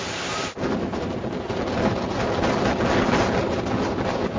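Hurricane wind buffeting the microphone: a loud, dense rushing noise that flutters rapidly, with one brief break under a second in.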